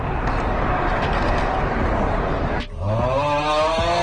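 Wind and road noise on a moving small motorbike's handlebar camera. About three seconds in, the noise drops away and a drawn-out, rising pitched sound takes over as the riders come together.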